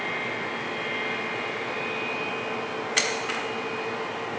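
Distant Airbus A318's Pratt & Whitney PW6122A jet engines running steadily as the airliner rolls along the runway: a steady whine over a hiss. A sharp click about three seconds in, followed by a fainter one.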